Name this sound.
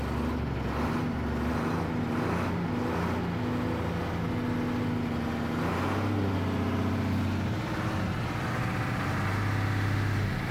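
truck engine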